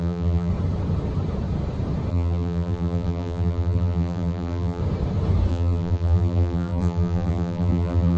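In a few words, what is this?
bus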